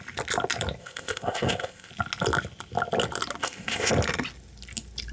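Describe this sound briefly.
Close-miked drinking from an iced glass mug, with repeated swallows, ending in a short pitched exhale. After a quieter pause comes steady wet chewing of raw horse mackerel sashimi, with moist mouth clicks and lip smacks.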